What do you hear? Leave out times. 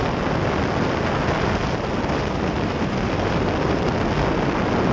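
Wind rushing over the microphone at riding speed, over the faint, steady note of a Yamaha R1's inline-four engine cruising.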